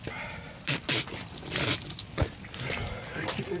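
A person retching and spitting after eating a Carolina Reaper pepper, in a few harsh bursts about a second in and again near two seconds.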